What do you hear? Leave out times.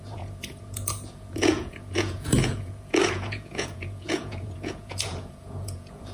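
Close-miked chewing of crunchy raw cucumber slices: a run of short crisp crunches following quickly one after another, with a faint steady electrical hum underneath.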